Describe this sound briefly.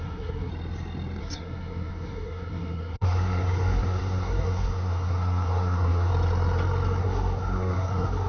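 An engine running steadily with a deep low hum.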